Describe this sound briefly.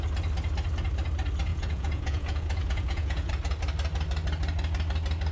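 UTB U445 DT tractor's diesel engine running steadily, heard from the driver's seat in the cab, with a fast, even diesel clatter over a low drone.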